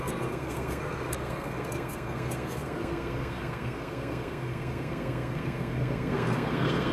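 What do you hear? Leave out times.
Steady background hum and street traffic noise.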